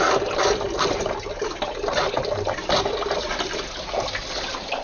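Water from a hose pipe flushing through a Fiat 500's cooling system, running and trickling out of the hoses, with a few light knocks.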